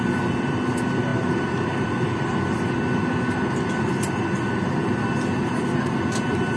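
Steady cabin noise inside a Boeing 737-800 as it is pushed back from the stand: an even low rumble with a thin steady whine above it.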